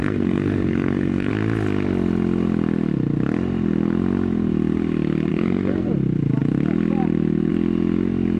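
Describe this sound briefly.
Enduro dirt bike engine revving up and down under load as the bike climbs a muddy slope.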